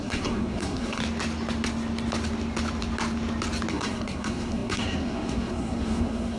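A tarot deck being shuffled by hand, giving soft, irregular clicks and taps several times a second, over a steady low electrical hum.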